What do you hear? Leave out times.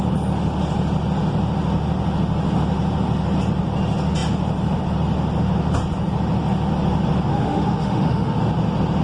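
Interior sound of a Gillig low-floor bus under way, its Cummins ISL9 diesel engine running steadily with a low hum.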